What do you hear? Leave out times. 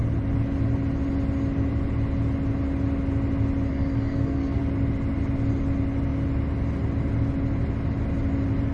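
Tractor engine running, heard from inside its cab.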